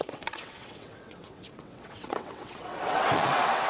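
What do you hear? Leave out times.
Tennis ball being struck by rackets in a short rally on a hard court.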